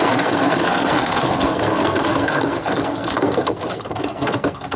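Escalera electric stair-climbing hand truck loaded with a copier, rolled across asphalt: a dense, continuous clattering rattle from its wheels and load, easing off over the last couple of seconds.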